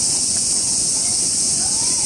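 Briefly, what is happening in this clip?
A dense chorus of cicadas buzzing steadily and shrilly in the summer trees.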